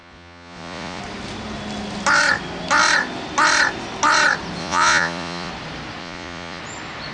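A crow cawing five times in a quick, even series, about three caws every two seconds, over a steady low background hum.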